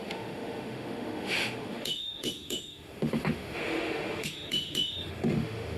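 Mallet striking a multi-prong pricking iron (stitching chisel) to punch stitch holes in leather: three sharp strikes with a brief metallic ring, softer knocks, then three more strikes and knocks.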